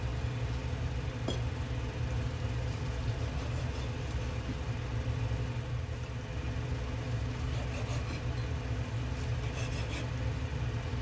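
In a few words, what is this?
frying pan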